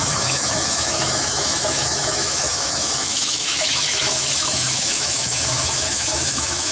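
Kitchen tap running steadily, water splashing over raw chicken pieces as they are rinsed in the sink.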